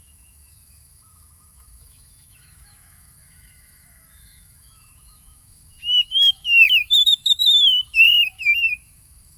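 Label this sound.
magpie-robin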